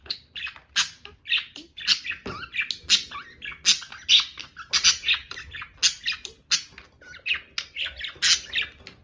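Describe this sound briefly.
Budgerigars chattering during courtship: a fast, unbroken stream of short chirps and squawks.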